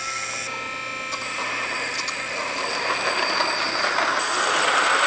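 3D-printed electric toy train setting off on its plastic track: a steady high electric whine, with the rolling noise of the train on the rails growing louder toward the end.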